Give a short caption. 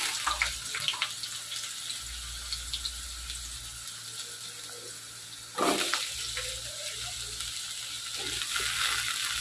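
Cubed potatoes sizzling in hot oil in an aluminium kadai, frying until lightly browned.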